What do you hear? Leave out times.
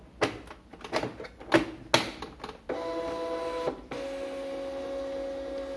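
GP1324D thermal label printer: a few sharp clicks and knocks as its lid is pressed shut.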